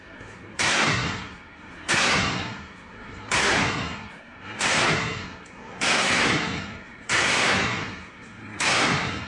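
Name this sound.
pistol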